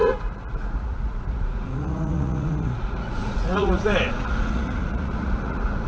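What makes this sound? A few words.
car horn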